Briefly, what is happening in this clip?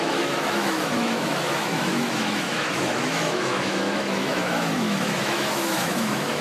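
Several dirt late model race cars' V8 engines revving on and off the throttle around the dirt oval during hot laps. Their overlapping engine notes rise and fall in pitch over and over as the cars go by.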